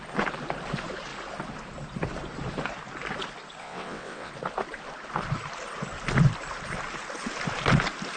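Footsteps crunching on loose stones and rock, slow and irregular, with one louder step near the end, over a faint steady background hiss.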